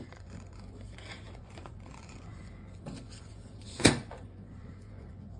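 Scissors snipping through sheets of patterned craft paper, with light paper rustling. There is a sharp knock about three and a half seconds in, the loudest sound.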